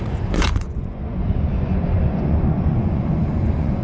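Wind buffeting the microphone as a steady, uneven low rumble, with one sharp knock about half a second in.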